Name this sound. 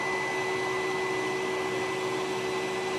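3D printer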